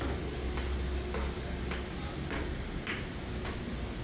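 Footsteps climbing a stairway, a short knock about every half second to two thirds of a second, over a low rumble during the first second and a half.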